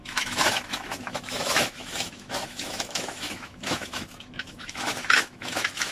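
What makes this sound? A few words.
pouch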